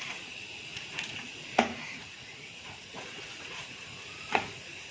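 Crinkling aluminium foil and soft handling noises as hands pull apart a steamed mutton leg, with two sharp clicks about three seconds apart over a faint steady hiss.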